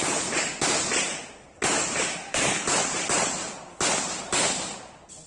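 Handgun fired about ten times in quick succession, several shots in close pairs, each a sharp crack with a short echo trailing off.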